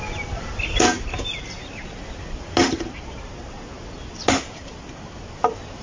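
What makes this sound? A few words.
chopping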